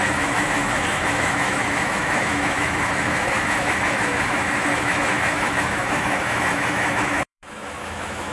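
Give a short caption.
Milling machine running a carbide fly cutter along a metal bar, cutting grooves: a steady, dense cutting noise over a steady machine hum.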